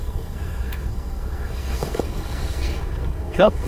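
Portable butane camp stove burning steadily under a skillet of heating oil, with a steady low rumble and a faint hiss.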